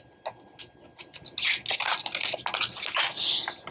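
Manila clasp envelope being closed by hand: paper rustling and a run of small clicks and scrapes as the flap is pressed down and the clasp worked, starting about a second in, with a longer rustle near the end.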